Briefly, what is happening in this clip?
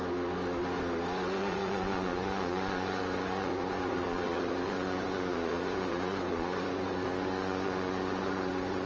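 Jawa 50 type 21 Pionýr moped's 50 cc single-cylinder two-stroke engine running under load while ridden, geared with a 14-tooth sprocket. The revs hold fairly steady with small wavers.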